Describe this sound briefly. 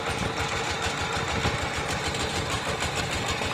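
Two-wheel walking tractor's single-cylinder diesel engine running steadily as the tractor is driven along, a fast, even beat without change.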